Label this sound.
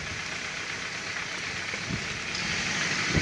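vehicle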